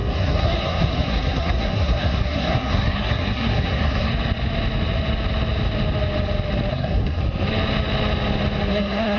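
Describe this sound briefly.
Honda CB600F Hornet's inline-four engine running at a steady cruising speed, its pitch slowly rising and dipping a few times as the throttle changes, under a constant rush of wind and road noise.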